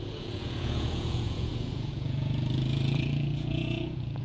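Street traffic with a vehicle engine running close by. It swells to its loudest about three seconds in, then eases off.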